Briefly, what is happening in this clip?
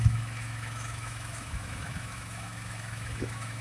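Small motoblock engine running steadily under load while its rear rotary tiller churns through garden soil.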